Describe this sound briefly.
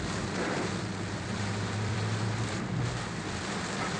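Heavy rain drumming on a moving car's roof and windshield, heard from inside the cabin as a dense, steady hiss.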